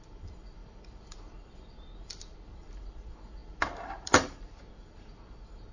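Small clicks from a metal rubber-band toy pistol being handled, then two sharp knocks about half a second apart a little past the middle, the second louder, as the pistol is set down on a tabletop.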